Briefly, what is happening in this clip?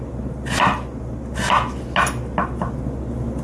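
Kitchen knife chopping winter melon into cubes on a wooden cutting board.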